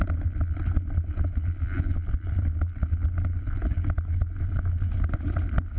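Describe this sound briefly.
Mountain bike riding fast down a forest trail, heard from a chest-mounted camera: steady wind buffeting on the microphone and tyre rumble, with frequent small clicks and rattles from the bike.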